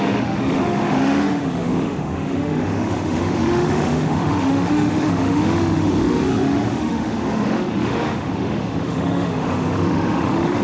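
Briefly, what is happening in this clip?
Several BriSCA F1 stock cars' V8 engines running hard in a race, their pitch rising and falling as they rev through the bends and down the straights.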